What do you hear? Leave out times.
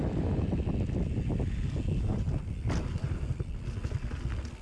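Mountain bike riding over a rough trail: a heavy rumble of wind buffeting the action camera's microphone and tyres on the dirt.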